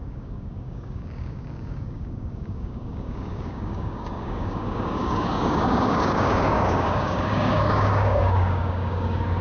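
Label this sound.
car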